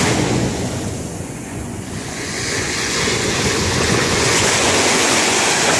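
Ocean surf breaking and washing around a wader's legs, with wind buffeting the microphone. The wash eases about half a second in and swells again about four and a half seconds in as a new wave rushes in.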